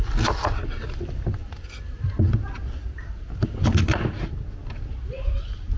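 Sharp knocks and clatters in two clusters, one about half a second in and a louder one about three and a half seconds in, with a few lighter knocks between, over a low background rumble.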